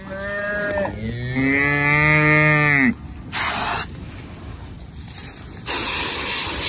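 Cattle mooing twice: a short, level moo, then a longer moo that swells and falls away at its end. Two short bursts of hiss follow a little later.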